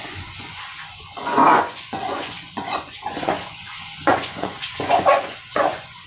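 Steel spoon scraping and knocking against a metal kadai as a thick, nearly dry masala is stirred, in irregular strokes, the loudest a little under one and a half seconds in.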